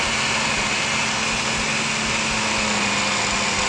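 Countertop blender running steadily, its motor whirring as it blends spinach, green apple, cucumber, lemon and celery into a green juice.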